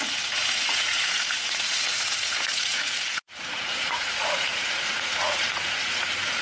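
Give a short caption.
Frog meat frying with a steady sizzle in a nonstick pan as it is stirred, with a few clicks of the utensil.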